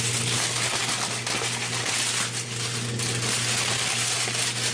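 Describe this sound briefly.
Aluminium foil crinkling and rustling in spells with short pauses as it is folded and worked around a trout, over a steady low hum.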